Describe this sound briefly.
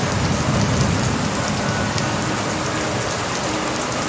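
Steady rain falling, with rolls of thunder.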